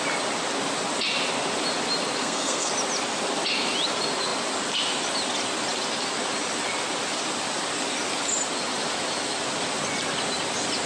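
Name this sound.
bird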